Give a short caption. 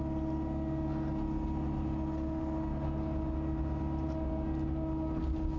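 Hitachi long-reach excavator heard from the cab: the diesel engine runs steadily under load with a steady hydraulic whine as the bucket digs and lifts mud.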